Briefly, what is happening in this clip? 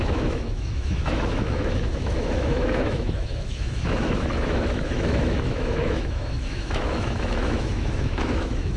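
Canyon Torque CF 9 mountain bike descending a dirt bike-park trail.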